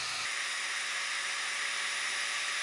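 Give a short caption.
Electric drill running with a steady whine as it bores into a wooden block.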